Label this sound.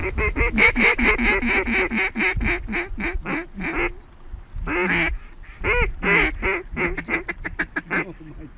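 duck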